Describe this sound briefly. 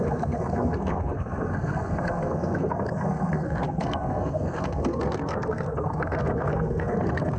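Small pneumatic grinder running underwater off a scuba regulator, its exhaust air bubbling and gurgling loudly as the bit cuts into rock.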